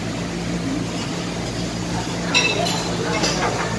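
Tableware clinking at a meal over a steady low room hum: one sharp, ringing clink about two and a half seconds in, and a lighter one about a second later.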